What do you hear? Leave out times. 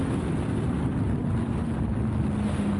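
Wind buffeting the plane-mounted camera's microphone over the steady whine of a twin-motor electric RC plane's propellers.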